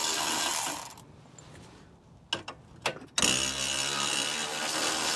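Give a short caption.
Milwaukee cordless 3/8-inch electric ratchet with a 15 mm socket running bolts out.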